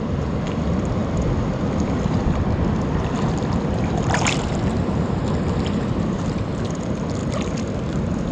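Sea water sloshing and lapping around a floating inner tube, with wind buffeting the microphone; one brief splash about halfway through.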